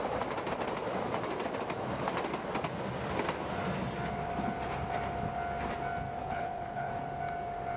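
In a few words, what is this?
level crossing bell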